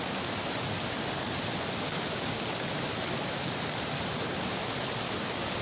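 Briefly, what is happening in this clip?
Steady, even rush of flowing water that goes on without a break.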